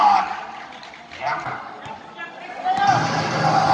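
Indistinct talk from a basketball game's play-by-play commentary and the crowd. It is loud at the start, drops to a quieter stretch in the middle, and comes back loud near the end.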